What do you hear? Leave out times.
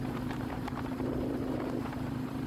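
Harley-Davidson motorcycle engine running with a steady low hum at cruising speed, with wind rush.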